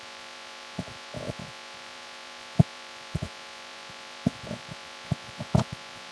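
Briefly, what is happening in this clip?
Steady electrical hum from the microphone and sound system, broken by a handful of short clicks and knocks.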